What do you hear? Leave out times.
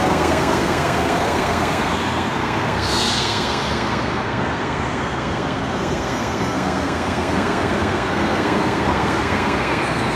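Go-karts running laps on an indoor track: a steady wash of motor and tyre noise, with whines that rise and fall in pitch.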